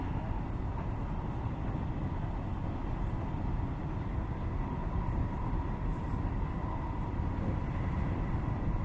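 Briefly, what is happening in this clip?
Interior of a Gyeonggang Line electric commuter train car, running.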